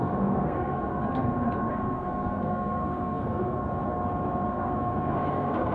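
Interior of a Tobu Urban Park Line commuter train car waiting to depart: a steady electrical hum with two unchanging tones over a low rumble of the car's equipment, with a few faint clicks.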